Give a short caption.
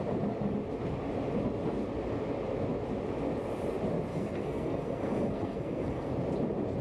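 Seibu Railway electric commuter train running along the line: a steady rumble of wheels on rail.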